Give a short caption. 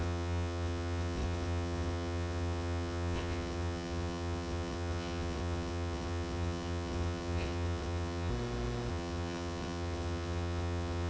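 Steady electrical mains hum, low and buzzy with a stack of even overtones.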